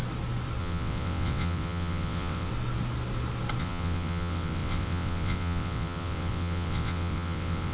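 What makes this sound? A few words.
computer mouse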